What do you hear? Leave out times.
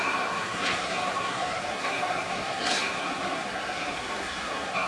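Conrail diesel locomotive rolling past with its bell ringing in a steady, even rhythm and its wheels clicking over the rail joints. The sound fades as the locomotive moves away.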